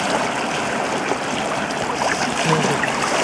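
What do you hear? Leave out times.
River water flowing over the shallows.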